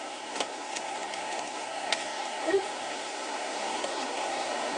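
Steady machine hum made of several fixed tones, slowly growing louder, with scattered light clicks and taps of things being handled on a wooden table.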